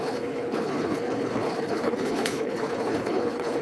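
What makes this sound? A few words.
drill press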